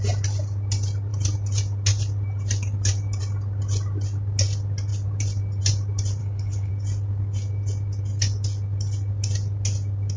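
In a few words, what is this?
vegetable peeler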